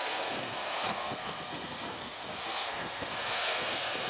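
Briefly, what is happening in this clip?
Airbus A330-243 airliner's Rolls-Royce Trent 700 jet engines running as the jet rolls along the runway after landing: a steady, hissing jet rush that swells a little and eases again.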